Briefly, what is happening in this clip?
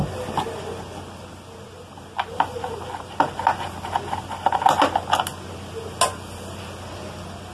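Irregular small clicks and taps of hands and a screwdriver working on the plastic underside of a Toshiba Portégé R700 laptop, undoing screws and setting them in a magnetic tray.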